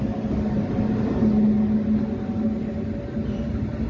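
A locomotive hauling a freight train of open wagons passes on the adjacent track with a steady low drone that swells about one and a half seconds in.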